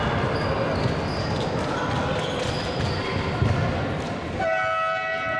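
Basketball game sounds in a gym: the ball bouncing, short high sneaker squeaks and voices. About three-quarters of the way through, the scoreboard horn sounds in one steady blast lasting just over a second.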